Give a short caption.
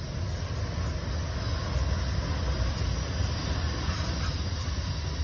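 Freight cars of a Norfolk Southern manifest train rolling past, their wheels on the rails making a steady low rumble with a rushing noise over it.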